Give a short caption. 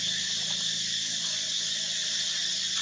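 Steady, high-pitched insect drone, as from a chorus of cicadas or similar insects.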